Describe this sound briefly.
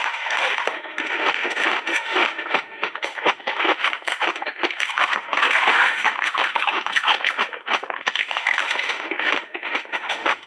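Crunching and crackling of hard frozen flavoured ice, broken up by gloved hands and chewed in big bites, as a dense, fast run of crunches.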